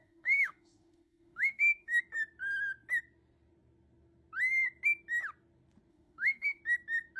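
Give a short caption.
Cockatiel whistling the same short tune over and over.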